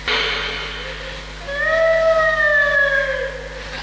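A faint, drawn-out cry of about two seconds starting near the middle, rising briefly and then slowly falling in pitch.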